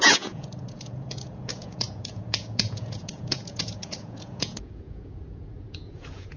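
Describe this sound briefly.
Power drill running a hole saw, cutting into a plate clamped in a bench vise. It runs in two bursts.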